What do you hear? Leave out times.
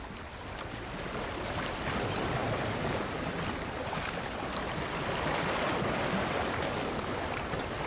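Shoreline ambience of wind and lapping water: a steady hiss that swells and fades a few times.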